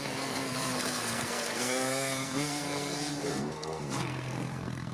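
Minicross bike engine revving hard, its pitch climbing steadily under acceleration, then rising and falling quickly around the jump about two and a half to three and a half seconds in before settling at lower revs.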